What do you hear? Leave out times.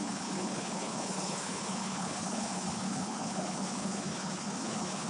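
Automatic car wash running, heard from inside the car's cabin: water spraying against the windows and wash brushes working over the car.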